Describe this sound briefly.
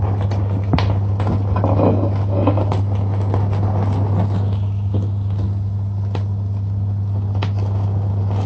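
Chicken wings in a wire grilling basket crackling and popping over a gas burner flame as their juices drip onto it, with irregular scattered pops over a steady low hum.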